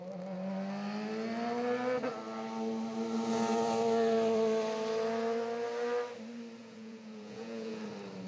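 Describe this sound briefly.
Small race car's engine revving hard as it accelerates.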